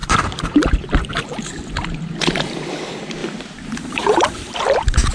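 Small splashes and sloshing of shallow lake water against rock as a hand dips a small fish into the water to release it, with scattered sharp clicks and drips, thickest in the second half.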